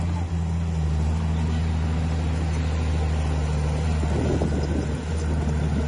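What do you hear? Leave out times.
Komatsu D51 bulldozer's diesel engine running loud and steady under load, its revs sagging and picking up again several times as it pushes soil.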